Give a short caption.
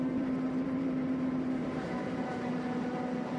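Tractor engine running steadily at an even working speed, with a constant humming tone over the engine noise, as corn silage is made.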